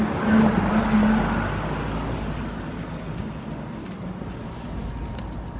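Fiat 500X driving past at close range, its engine hum and tyre noise loudest in the first second or two and then fading away.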